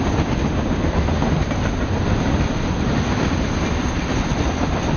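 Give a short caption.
Freight train's tank cars and covered hoppers rolling past at close range: a steady rumble of steel wheels running on the rails.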